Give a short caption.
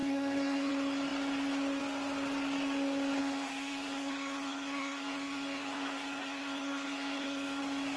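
AEG CX7/CX8 cordless stick vacuum running steadily, a constant motor whine over a rush of suction air, with its new 3D-printed replacement hose fitted and holding tight.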